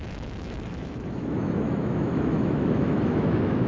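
Delta IV Heavy rocket's three RS-68A liquid-hydrogen engines at full thrust just after liftoff: a low, rough noise that grows louder from about a second in.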